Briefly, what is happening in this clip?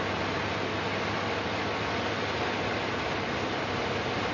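Bandit Beast horizontal grinder running steadily under load, its diesel engine and cutting rotor grinding pine trees, with an excavator working alongside. The noise is loud and even throughout, without separate impacts.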